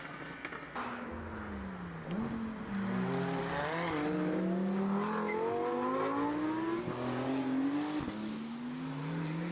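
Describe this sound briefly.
Turbocharged sports cars, Porsche 911 Turbo S models and a McLaren, accelerating hard away one after another. The engine pitch climbs and drops sharply at each upshift.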